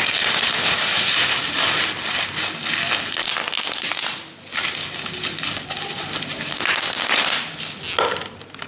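Plastic bubble wrap being crumpled and squeezed in the hands, a dense crackling rustle in two long spells broken by a short lull about four and a half seconds in, trailing off near the end.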